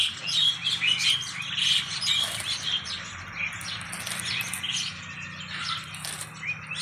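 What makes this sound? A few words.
birds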